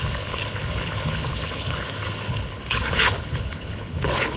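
Metal ladle stirring a thick meat curry in a steel pot, with sharp scrapes and knocks of the ladle against the pot about two and a half seconds in, again just after, and once more near the end.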